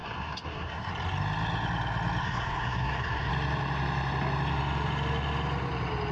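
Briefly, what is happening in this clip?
Diesel engine of a large crawler bulldozer running under load while pushing rock and soil.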